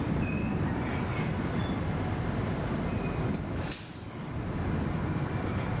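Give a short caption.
Moscow Metro train running along the track: a steady dense noise of wheels and running gear.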